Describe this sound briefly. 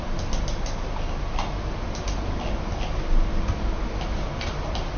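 Computer mouse clicking irregularly, dozens of short clicks, some in quick runs, over a steady low hum.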